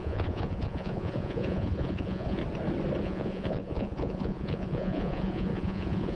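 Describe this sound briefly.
A 15-inch-gauge steam train hauled by the locomotive River Irt running along the line: a steady rumble of wheels and running gear with many quick clicks from the track.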